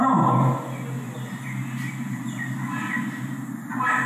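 A short, loud voice-like call about a quarter second in, its pitch falling, over a steady low hum.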